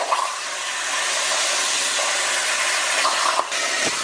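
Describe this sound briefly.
Plasma cutting torch on a CNC plasma table cutting through quarter-inch steel: a loud, steady hiss of the air-plasma arc.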